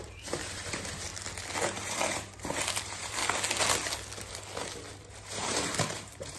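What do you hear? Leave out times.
Bubble wrap and plastic packaging crinkling and rustling in irregular bursts as a parcel is pulled open and unwrapped by hand.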